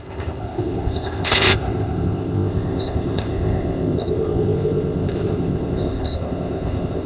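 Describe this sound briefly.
Camera shutters firing in rapid continuous bursts.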